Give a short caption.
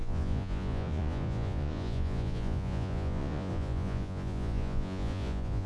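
Large bonfire burning: a loud, steady rushing roar, with wind buffeting the microphone.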